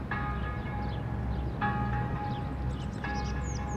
Spianada, Corfu, Greece - Spianada Square - Πλατεία Σπιανάδας
Children are playing. The bell of St Spyridon is tolling. The square is surrounded by Kapodistriou and Agoniston Politechniou street.